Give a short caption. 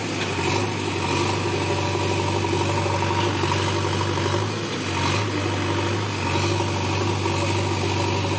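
JCB 3DX Xtra backhoe loader's diesel engine running steadily as the machine digs.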